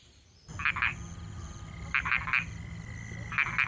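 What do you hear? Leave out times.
Frog croaking: short calls in groups of three.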